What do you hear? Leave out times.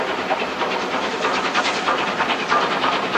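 LMS Royal Scot class 4-6-0 steam locomotive No. 46100 at work with its train.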